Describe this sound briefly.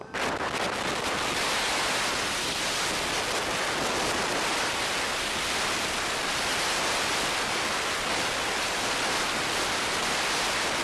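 Loud, steady wind rush on a helmet-mounted camera's microphone from riding a motorcycle at road speed.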